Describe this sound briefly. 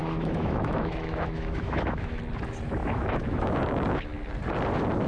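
Mountain bike descending a dirt trail, heard on a helmet-mounted GoPro: wind rushing over the microphone mixed with the rattle of tyres and bike over dirt.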